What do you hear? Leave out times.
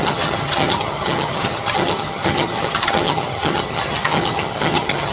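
Aerocut X paper cutter/slitter/creaser running through sheets of postcards: a steady motor hum under repeated sharp clacks from its cutting mechanism.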